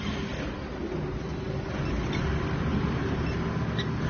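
140-ton injection molding machine running with a steady mechanical hum and a held low tone, growing slightly louder about halfway through.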